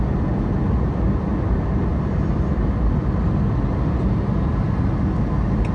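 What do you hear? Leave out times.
Steady engine and airflow noise inside the cabin of an Airbus A320 airliner descending on approach to land, heaviest in the low end.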